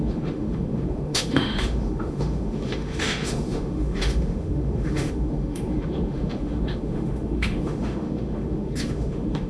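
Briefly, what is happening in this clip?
Close-miked chewing and mouth smacks of someone eating seafood boil in sauce: irregular short clicks and smacks.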